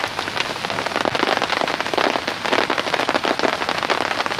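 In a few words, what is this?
rain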